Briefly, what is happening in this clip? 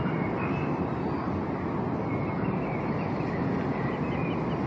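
Mute swan cygnets peeping in many short, high chirps over a steady background rumble.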